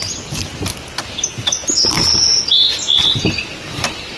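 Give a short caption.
Small birds chirping in short bursts, over a string of sharp clicks and scrapes from a knife working along a whole sturgeon on a wooden table.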